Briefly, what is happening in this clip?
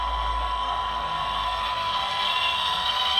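Sound decoder of a model DB class 143 electric locomotive playing its departure sequence.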